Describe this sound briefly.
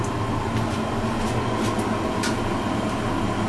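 Steady low mechanical hum with a few light clicks and taps over it.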